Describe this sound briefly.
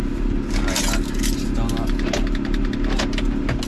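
Steady low hum of a parked car's engine idling, heard inside the cabin.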